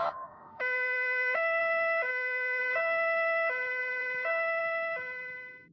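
Two-tone ambulance siren alternating between a low and a high note about every three-quarters of a second, fading out near the end. A quick run of short pulsed tones comes just before it.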